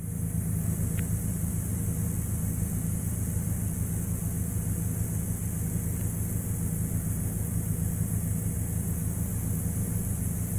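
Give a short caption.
A steady machine drone.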